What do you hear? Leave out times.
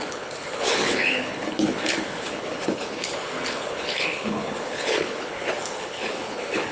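Fingers mixing rice and vegetable curry on a steel plate, with soft wet squishes and scattered clicks, along with mouth chewing sounds.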